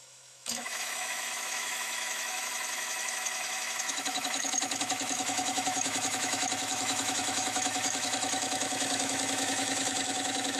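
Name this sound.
metal lathe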